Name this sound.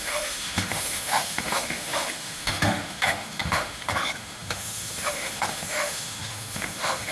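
stir-frying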